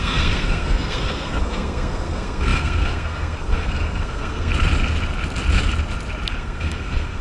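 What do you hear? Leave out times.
Storm wind buffeting the microphone in a deep rumble that swells and fades, over the steady hiss of heavy surf, with scattered small ticks.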